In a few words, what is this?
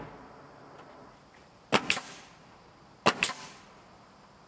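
hammer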